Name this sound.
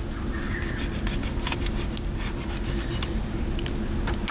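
cicadas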